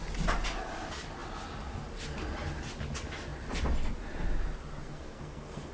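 Handling noise: a low rumble with a few light knocks and rustles as things are moved about, loudest briefly near the start and again about three and a half seconds in.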